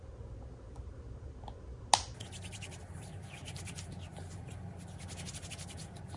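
Hands rubbing lotion in, a run of soft scratchy rubbing strokes, after a single sharp click about one and a half seconds in.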